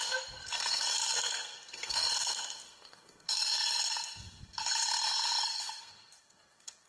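Manual chain hoist lowering a load: the hand chain rattles and clinks through the hoist in about five spells of pulling, then stops near the end.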